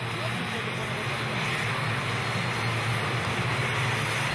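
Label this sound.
racing kart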